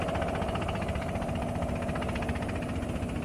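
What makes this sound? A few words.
ambient rumble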